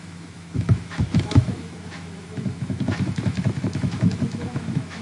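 Computer keyboard keys clicking: a few separate presses about a second in, then a quicker run of lighter key presses.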